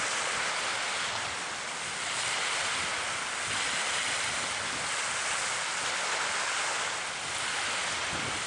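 Steady rushing of wind and sea surf, with wind buffeting the microphone, rising and falling slowly.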